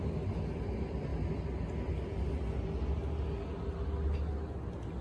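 Attic air-conditioning air handler running: a steady low rumble with a faint hum.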